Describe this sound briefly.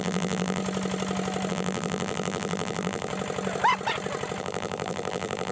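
Single-cylinder Kirloskar diesel engine driving a water pump, running steadily with an even rapid beat.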